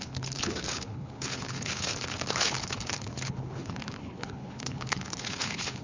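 Plastic produce bag of green beans crinkling in irregular bursts as it is grabbed off a shelf and handled into a shopping cart, over a low steady hum.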